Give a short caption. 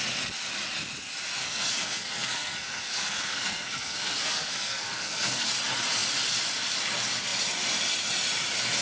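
Steam locomotive rolling slowly past, a steady rumble and hiss that grows louder as it draws near.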